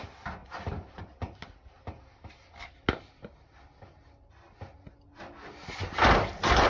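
Clothing rubbing and scraping against a phone's microphone as the phone is carried low during a walk, with irregular knocks and scuffs. About six seconds in come two louder rustling bursts.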